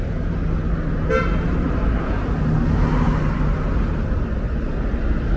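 Street traffic rumbling steadily, with one short vehicle horn toot about half a second in.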